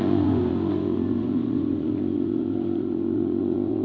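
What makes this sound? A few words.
vehicle engine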